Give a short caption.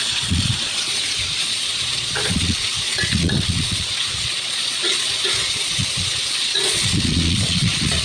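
Pork and mixed seafood sizzling in hot oil in a steel wok as a metal ladle stirs and scrapes them.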